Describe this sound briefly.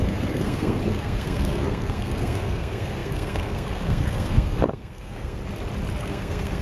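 Wind buffeting the microphone of a camera riding on a moving bicycle.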